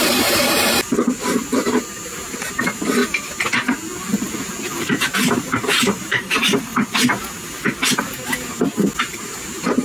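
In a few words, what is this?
wooden drawer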